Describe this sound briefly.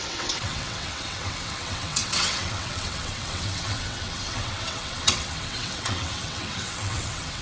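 Samosas deep-frying in hot oil in a kadai: a steady sizzle and bubbling.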